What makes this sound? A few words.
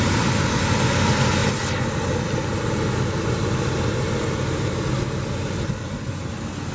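car engine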